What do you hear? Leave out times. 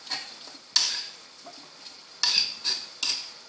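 A metal spoon stirring chicken and sliced onions in a black chatti pot, scraping and knocking against the pan in a series of sharp strokes.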